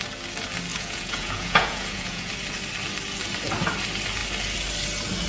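Butter sizzling and frying on a hot flat iron griddle (tawa) under buns. The sizzle starts suddenly as the butter goes on, with a sharp click about a second in, and cuts off abruptly at the end.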